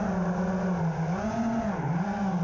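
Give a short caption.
FPV drone's motors and propellers buzzing loudly, the pitch swinging up and down as the throttle changes while it chases dirt bikes.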